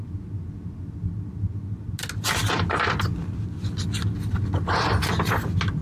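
Pages of a paperback book being flipped and handled, with paper rustling in two short spells, about two seconds in and again about five seconds in.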